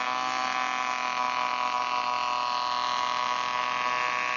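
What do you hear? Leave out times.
Parkside PADM 1250 planer-thicknesser running with its cutterhead planing a board fed across the jointer table: a steady, high-pitched machine whine with many overtones, its pitch wavering slightly as the board is pushed through.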